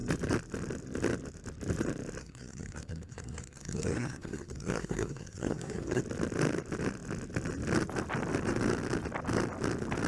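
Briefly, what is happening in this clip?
Wind buffeting the microphone of camera sunglasses worn while riding an electric scooter at speed.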